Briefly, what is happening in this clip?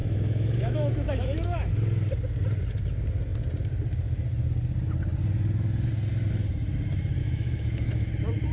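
Several motorcycle engines idling steadily, a continuous low drone.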